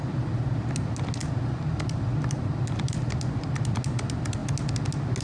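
Keys being pressed on a TI-84 Plus graphing calculator: quick, irregular runs of small plastic clicks, over a steady low hum.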